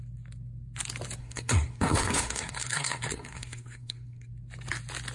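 Plastic snack wrappers crinkling as wrapped packets are handled and rummaged among in a cardboard box. The crinkling is densest from about one to three and a half seconds in, with a couple of sharp knocks.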